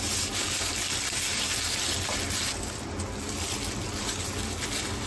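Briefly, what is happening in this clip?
Soft rustling and crinkling of disposable plastic gloves as hands roll and press a kimbap roll and spread rice on a sheet of laver, over a steady low hum.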